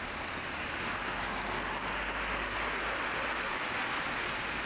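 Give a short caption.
Road traffic on a wet road: car tyres hissing on the wet surface, swelling as vehicles pass, over a low engine rumble.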